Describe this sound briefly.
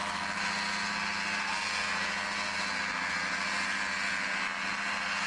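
Paramotor engine and propeller running steadily at an even pitch as the pilot launches under the wing.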